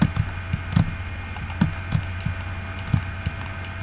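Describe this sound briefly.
Computer keyboard keys and mouse buttons clicking irregularly, in scattered clusters, over a faint steady electrical hum.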